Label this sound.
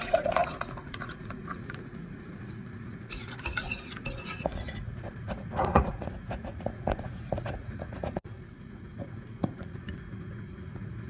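whisk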